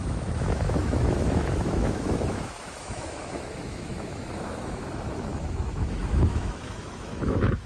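Wind buffeting the microphone and rushing water as a vehicle drives through a fast stream running across a gravel road. The rumble eases about three seconds in, with a couple of louder thumps near the end.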